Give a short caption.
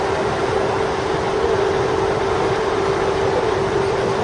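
A steady hum at one even pitch over a continuous wash of background noise.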